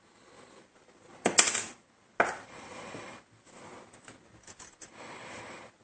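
Small steel lock pins handled with metal tweezers during disassembly of a lock cylinder. There is a short rattle near one and a half seconds in, then a sharp click followed by about a second of scraping, then light clicks and rustling.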